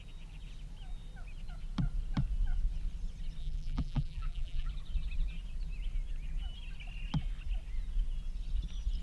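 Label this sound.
turkey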